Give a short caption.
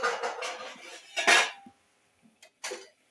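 Metal spatula scraping and knocking against a metal kadhai while stirring thick carrot halwa. It comes in irregular bursts.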